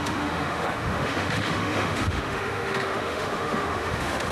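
Toyota FJ Cruiser's 4.0-litre V6 running steadily at low revs as it crawls over a rocky track, with a few sharp knocks of rock under the tyres.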